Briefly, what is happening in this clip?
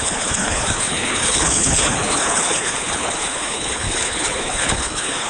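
Rushing whitewater of river rapids around a kayak, with paddle splashes and wind buffeting the microphone.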